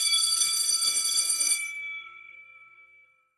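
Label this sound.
school bell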